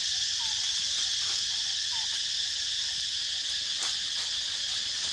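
Loud, steady, high-pitched drone of insects, unbroken throughout, with a few faint short chirps in the first half and a single click about three and a half seconds in.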